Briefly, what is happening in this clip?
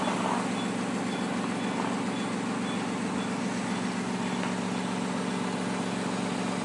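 Steady mechanical hum of operating-room equipment running, a low even drone with no change in pitch.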